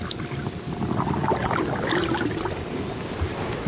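Kayak on calm water: quiet paddle and hull sounds, with a sharp knock near the end.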